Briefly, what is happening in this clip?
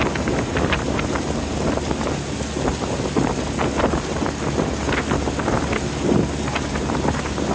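Small wooden motorboat under way: a steady engine drone under water rushing and splashing along the hull, with wind buffeting the microphone.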